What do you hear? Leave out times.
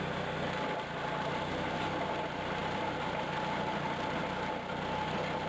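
Small stationary petrol engine running steadily under load, driving a coconut-husk grinder as husks are fed into its hopper and shredded into cocopeat. A single sharp loud crack comes late on.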